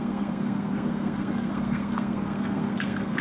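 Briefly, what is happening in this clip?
Close-up chewing and wet mouth sounds of a person eating spicy squid and rice by hand.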